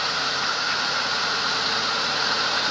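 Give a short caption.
Biplane's piston engine and propeller running under heavy wind rush during aerobatic flight, the engine note shifting slightly as it manoeuvres.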